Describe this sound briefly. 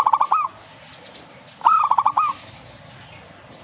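Zebra dove (perkutut) cooing.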